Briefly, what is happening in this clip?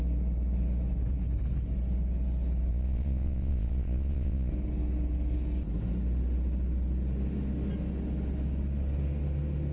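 A vehicle driving through city traffic, heard from on board: a loud, steady, low rumble of engine and road noise.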